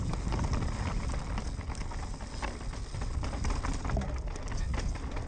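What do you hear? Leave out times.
Mountain bike descending a rocky singletrack at speed: loud wind rumble on the microphone, with the tyres crunching over loose stones and frequent clicks and rattles from the bike.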